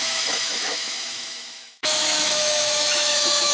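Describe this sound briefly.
Flexible-shaft rotary tool running with a steady high-pitched whine while its small bit grinds a hole into a clear glass bottle, with a gritty hiss; the pitch and level waver as the bit presses on the glass.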